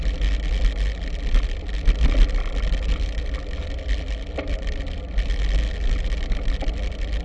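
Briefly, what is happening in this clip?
Wind rumbling on the microphone of a camera riding on a BTWIN Triban 100 gravel bike, over a steady hiss of tyres rolling on a dirt road, with a few jolts from bumps.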